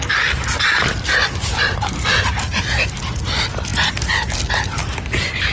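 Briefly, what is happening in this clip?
Miniature schnauzer puppies panting and scuffling as they play-fight on paving.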